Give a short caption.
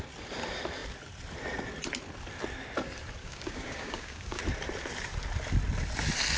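Mountain bike ridden along a dirt trail: steady tyre noise with a few sharp rattles and clicks from the bike.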